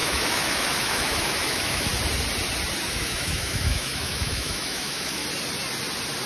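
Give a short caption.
Waterfall cascading over rock into a pool.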